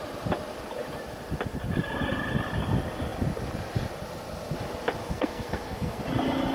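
Motorcycle at road speed on a bumpy paved road: the Suzuki V-Strom 650's V-twin engine and wind on the helmet microphone make a low, uneven rumble.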